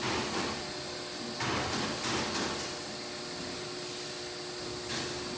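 Steady mechanical hum holding one low tone, with a few short knocks at the start and again around one and a half to two and a half seconds in.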